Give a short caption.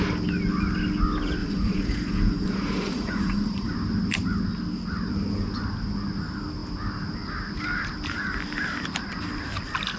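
Evening pond ambience.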